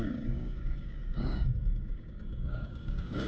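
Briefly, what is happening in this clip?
Motocross dirt bike engine revving hard and rising and falling in pitch as the rider works the throttle through turns.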